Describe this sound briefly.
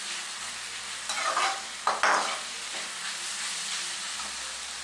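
Shredded cabbage, carrot and capsicum sizzling in oil in a metal kadai while a slotted metal spoon stirs them.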